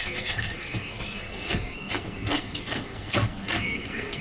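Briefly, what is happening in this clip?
Screwdriver and screws clicking and scraping on the metal burner plate of a camping stove, many short clicks throughout. Birds call in the background.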